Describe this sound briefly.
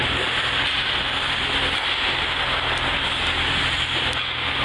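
Ice hockey play on an indoor rink: a steady scraping hiss of skates on the ice over a low steady hum.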